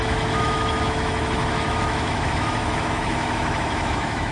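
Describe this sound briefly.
Caterpillar 349E excavator's diesel engine running steadily with a low pulsing rumble while its boom and bucket are repositioned.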